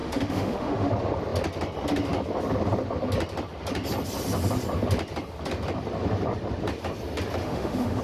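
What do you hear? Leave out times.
Wheels of a long rake of passenger coaches rolling past on jointed track: a steady rumble with a rapid clickety-clack over the rail joints and a high-pitched squeal at times.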